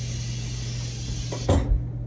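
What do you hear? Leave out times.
Air hissing out of the cabin's water pipes, which have not yet filled with water, over a steady low hum.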